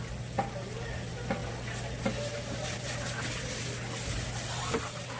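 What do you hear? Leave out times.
Knife work on a cutting board while filleting fish: scattered sharp taps and scraping over a steady hiss and a low hum.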